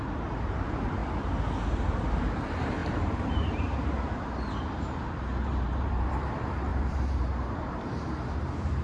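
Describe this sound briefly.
Road traffic passing along a town high street, a steady rumble of cars with no sudden events.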